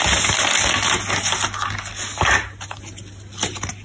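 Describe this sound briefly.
Unboxing noises: tissue wrapping paper and a cardboard gift box rustling and crinkling in two longer bursts, with sharp clicks and taps from the box and the leather wallet being handled.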